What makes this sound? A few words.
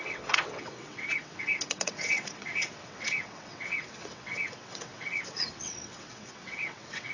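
bird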